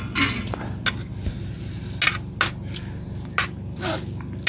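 Metal spoon and fork clinking against a plate while mixing noodles: about four sharp clinks in the second half, over a steady low hum.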